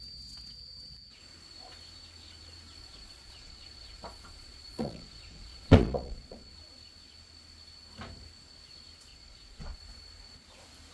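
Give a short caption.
Several knocks and thumps.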